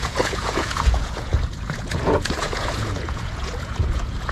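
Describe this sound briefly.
A small striped bass, hooked and being reeled in, thrashes at the water's surface in a run of irregular splashes over a low steady rumble.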